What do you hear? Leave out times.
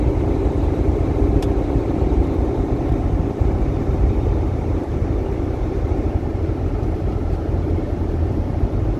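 Semi-truck diesel engine running steadily with a low road rumble, heard inside the cab while driving.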